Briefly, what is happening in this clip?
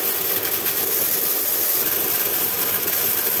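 Semi-automatic (MIG) welding arc hissing while tacking a steel square-tube frame, in three long runs that start and stop abruptly.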